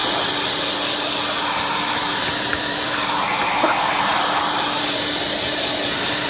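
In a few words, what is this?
rooster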